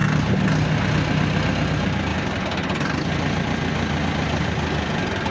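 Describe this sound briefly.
An engine running steadily with a knocking rattle.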